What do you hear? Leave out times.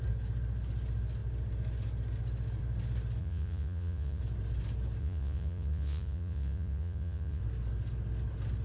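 Train locomotive running steadily along the track: a constant low rumble with thin steady tones over it and occasional clicks.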